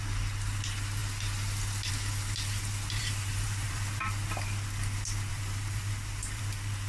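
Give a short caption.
Apple fritter batter frying in sunflower oil in a deep pan, the oil crackling with sparse, irregular pops and ticks over a steady low hum.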